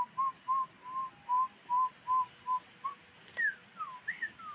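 A run of short whistled notes on nearly one pitch, about three a second, with a few notes sliding down from higher partway through before the even run resumes.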